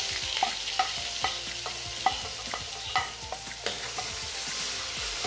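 Ground spices and garlic sizzling in hot oil in a karahi, stirred with a metal ladle that clicks and scrapes against the pot about a dozen times.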